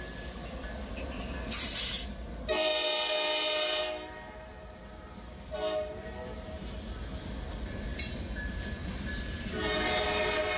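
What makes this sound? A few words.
train horn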